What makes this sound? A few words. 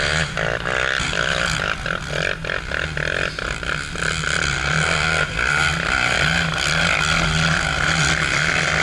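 ATV engine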